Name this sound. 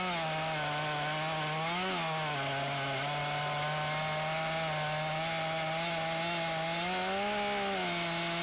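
chainsaw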